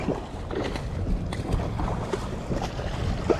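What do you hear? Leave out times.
A hooked fish being fought in on a baitcasting rod at the bank: water splashing irregularly and scattered clicks, over a steady low wind rumble on the microphone.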